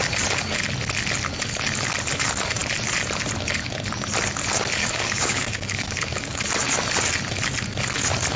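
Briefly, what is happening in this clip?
Dense, irregular crackling and trickling noise, steady in level, made of many tiny crisp clicks.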